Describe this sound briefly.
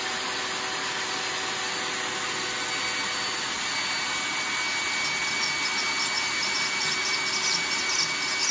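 Loud, steady whir of an electric motor and fan.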